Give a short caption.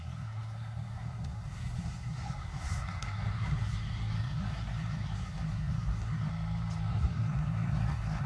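Tractor's diesel engine running steadily under load as it pulls a mounted seed drill across the field, growing steadily louder as the tractor approaches.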